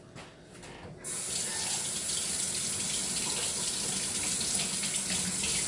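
Kitchen tap running steadily for about five seconds, turned on about a second in and shut off near the end.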